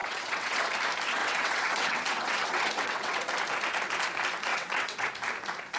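Audience applauding, many hands clapping together, thinning out and fading near the end.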